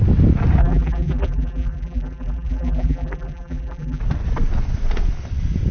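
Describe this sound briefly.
Wind rumbling on a helmet-mounted camera's microphone as a mountain bike descends a rough dirt trail, with frequent sharp clicks and rattles from the bike jolting over the ground.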